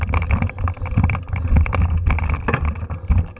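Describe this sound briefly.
Mountain bike rolling over a rocky dirt trail, heard through a handlebar-mounted camera.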